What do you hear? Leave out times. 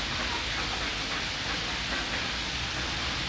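Steady rushing noise of water.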